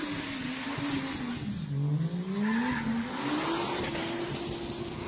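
Rear-wheel-drive coupe drifting in circles on asphalt: tyres squealing and skidding under a revving engine. The engine note drops about two seconds in, then climbs and holds higher.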